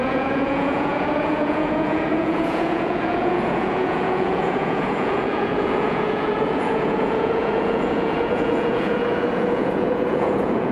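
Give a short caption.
Metro train pulling out of the station, its electric traction motors whining and rising steadily in pitch as it accelerates away.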